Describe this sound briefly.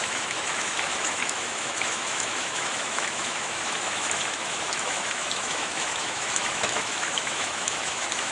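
Steady rain falling, an even hiss dotted with many small drop ticks and no change in intensity.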